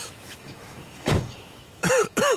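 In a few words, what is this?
car door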